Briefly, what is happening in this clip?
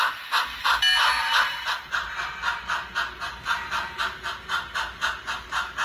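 Sound-equipped HO scale 4-4-0 steam locomotive model running.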